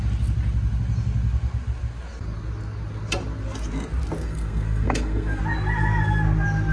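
A rooster crowing once, a single long call of over a second that falls slightly at its end, near the end. Underneath is a steady low hum, and there are a few sharp clicks.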